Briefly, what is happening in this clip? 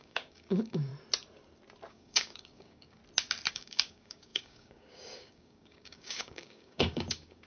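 Cooked king crab leg shells being snapped and pulled apart by hand: a string of sharp, irregular cracks and shell crunches, with some chewing between them.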